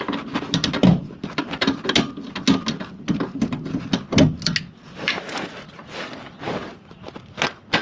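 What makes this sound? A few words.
ratchet wrench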